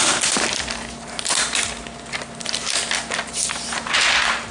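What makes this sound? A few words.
plastic wrap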